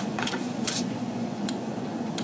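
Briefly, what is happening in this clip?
Computer keyboard keys tapped a handful of times at an uneven pace, with short light clicks over a faint steady hum.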